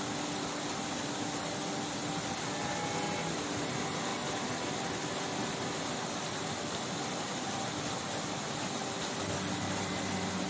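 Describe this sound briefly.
Waterfall cascading over rocks in a mountain stream: a steady, dense rush of falling water that does not let up.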